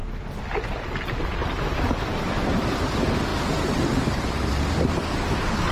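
Water splashing and rushing off the front wheel and along the side of a 4WD driving through a shallow rocky river crossing, heard from a microphone mounted outside the vehicle, with wind buffeting it. The splashing swells about a second in and stays loud.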